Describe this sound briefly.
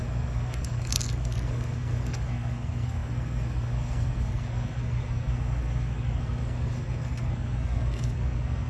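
A steady low machine hum, with scattered small clicks and crunches of grilled shrimp being peeled by hand and eaten.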